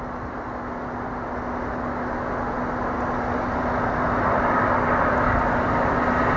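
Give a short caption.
Airbus Beluga XL's two Rolls-Royce Trent 700 turbofans on landing approach.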